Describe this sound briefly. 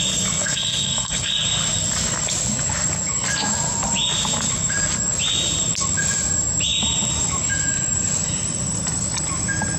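Outdoor ambience.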